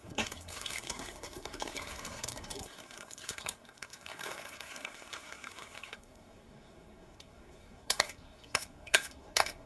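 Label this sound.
pouring liquid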